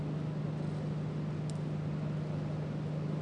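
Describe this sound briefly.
Steady low hum over a constant background hiss.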